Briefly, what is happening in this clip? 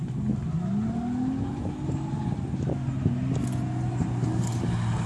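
Drift car sliding sideways through a corner, its engine revs rising and falling over and over as the throttle is worked.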